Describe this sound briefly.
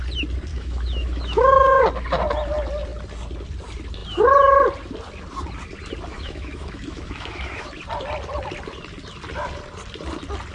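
Free-range chickens and roosters clucking and chirping around the feeder.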